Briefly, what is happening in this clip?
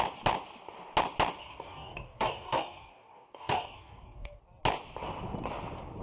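Semi-automatic pistol fired rapidly, dozens of shots in quick pairs, in three strings separated by stretches of scuffing noise as the shooter moves between positions during a timed course of fire.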